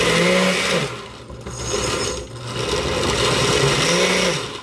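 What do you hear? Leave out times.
Countertop glass-jar blender pureeing a thick jerk marinade of scotch bonnet peppers, green onions, spices, soy sauce and brown sugar.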